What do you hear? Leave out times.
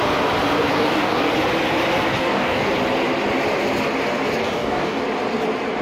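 A full field of NASCAR Xfinity stock cars' V8 engines running together at race speed, a loud, dense, steady drone of many engines at once.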